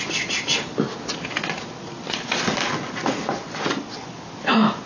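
Paper pages of a picture book being turned, with faint rustling, scratching and small clicks. Near the end comes one short vocal sound.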